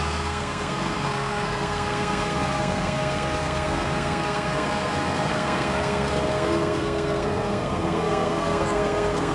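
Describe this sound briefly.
Claas Jaguar forage harvester at work chopping grass, its engine and chopping and blowing gear running with a steady whine, with an articulated truck's engine running alongside.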